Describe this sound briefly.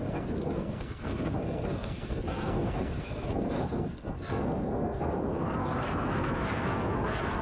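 Heavy wind noise on the microphone of a rider on an off-road enduro motorcycle, with the engine running underneath and frequent short knocks.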